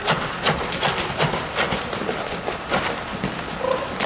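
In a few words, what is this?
horse hooves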